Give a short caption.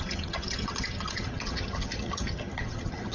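A corgi lapping milk from a bowl: a quick, irregular run of small wet clicks.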